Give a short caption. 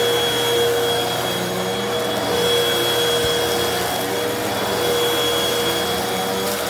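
Hoover upright vacuum cleaner running continuously on carpet. It gives a steady motor whine over a rushing roar, with small, slow rises and falls in pitch as it is pushed back and forth.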